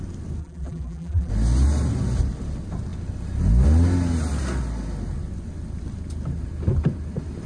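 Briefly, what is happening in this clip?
A sedan's engine idling while stuck in deep snow.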